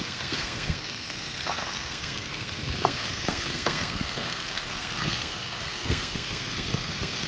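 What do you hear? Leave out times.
Sliced yellow squash sizzling as it fries in a nonstick skillet, with a spatula scraping and clicking against the pan as the slices are stirred.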